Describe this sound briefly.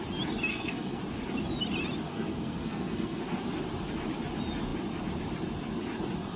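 Steady low roar of ocean surf and wind on a phone microphone.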